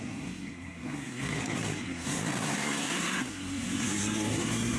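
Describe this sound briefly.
Yamaha XS650 parallel-twin motorcycle engine being ridden hard on a dirt track, revving up and easing off several times.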